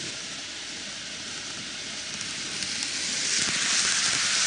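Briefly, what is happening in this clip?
N-gauge model train (Microace Keio 9000 series) running on sectional plastic track: a steady rolling hiss from the wheels and motor.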